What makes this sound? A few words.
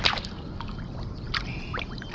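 water splashing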